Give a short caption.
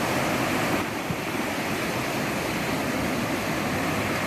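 Ocean surf washing onto a shore.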